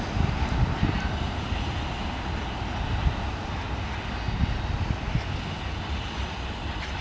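Freight train wagons rolling away on the rails: a steady low rumble with scattered wheel knocks, slowly fading as the train recedes.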